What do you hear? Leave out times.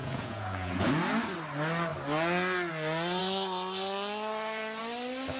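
Ford Escort Mk2 rally car engine passing at full stage pace.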